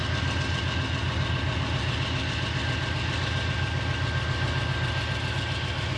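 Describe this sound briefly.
Several diesel freight locomotives passing close by at the head of a long train of hopper wagons, their engines running with a steady low throb.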